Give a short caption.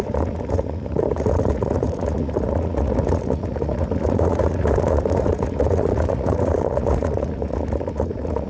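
Mountain bike ridden over a rough trail: a steady rumble of tyres on the ground with constant rattling from the bike.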